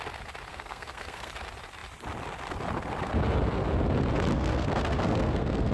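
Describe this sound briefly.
Wind rushing past a moving car and buffeting the microphone.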